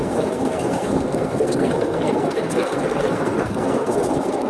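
Steady road and engine noise heard inside a moving car's cabin: an even rushing hum with no distinct events.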